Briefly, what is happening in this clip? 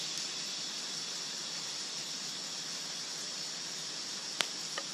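Steady high insect buzzing over the hiss and crackle of a wood campfire.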